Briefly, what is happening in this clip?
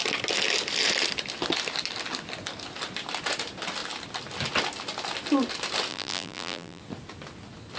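Shiny black foil wrapper of a blind-box vinyl mini figure crinkling as a child's hands open and handle it.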